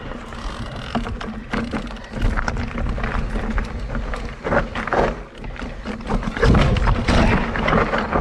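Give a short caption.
Mondraker Crafty Carbon RR electric enduro mountain bike ridden over rough trail: tyres crunching on dirt and rock.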